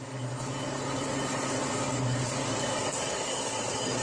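1935 Reed Prentice engine lathe running under power, turning a steel flange: a steady mechanical drone of the machine with the hiss of the cutting tool in the steel, swelling in over the first second.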